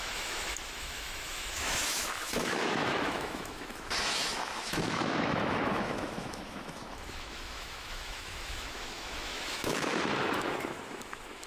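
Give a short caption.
El Gato Supergato 1.7-gram cylindrical firecrackers (truenos) going off one after another.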